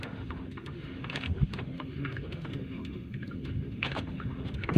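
Wet nylon gill net hauled by hand over the wooden side of a small boat: irregular rustling, drips and light knocks of net and floats against the hull, with louder knocks near the end.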